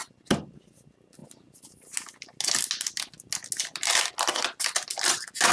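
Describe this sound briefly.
Foil wrapper of an Upper Deck hockey card pack crinkling and tearing as it is opened by hand.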